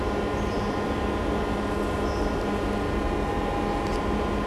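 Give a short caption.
Curved manual treadmill rumbling steadily as its slatted belt is driven round by a runner, with a low rumble and a few held hum tones.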